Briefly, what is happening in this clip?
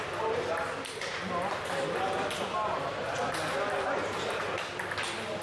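Table tennis balls clicking off bats and tables in rallies, the hits coming from several tables at once, over a steady murmur of voices.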